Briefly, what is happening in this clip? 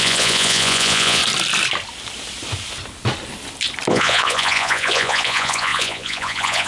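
Hot milk poured from a stainless steel stockpot into a barrel of milk.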